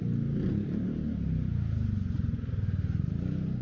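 A motor vehicle's engine running loud and close, its low rumble rising and falling in pitch.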